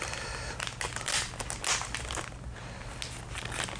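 Thin clear plastic bag crinkling as it is handled and opened around a sprue of clear plastic model-kit parts, with a couple of sharper crackles a little over a second in and just under two seconds in.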